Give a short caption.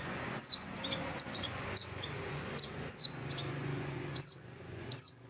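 Long-tailed shrike calling.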